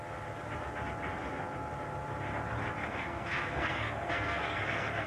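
Railway train running: a steady low engine rumble with a high whine held over it.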